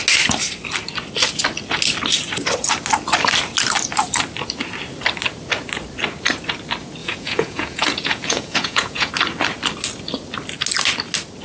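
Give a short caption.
Close-miked eating of spicy, sauce-coated seafood: wet chewing and biting with many sharp crunching clicks, mixed with sticky sounds of gloved hands pulling shellfish apart.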